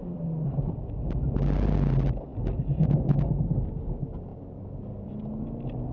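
Honda Civic's engine heard from inside the cabin during an autocross run, pulling and easing off with tyre and road noise; a hissing burst comes about one and a half seconds in, with scattered sharp clicks. The engine drops away around a gear change about three and a half seconds in and revs up again near the end.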